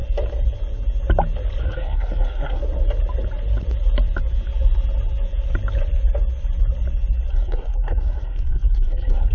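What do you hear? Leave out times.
Muffled underwater sound picked up through a GoPro's waterproof housing: a steady low rumble with a constant hum, and scattered faint clicks.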